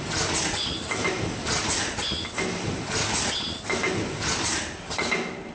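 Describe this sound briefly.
Automatic mask earloop welding line with its earloop folder and counting conveyor running.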